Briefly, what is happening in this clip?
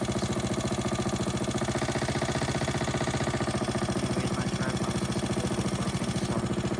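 Walk-behind gas lawn mower engine running steadily.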